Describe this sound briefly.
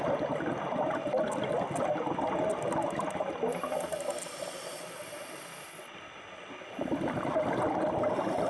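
Scuba regulator breathing heard underwater.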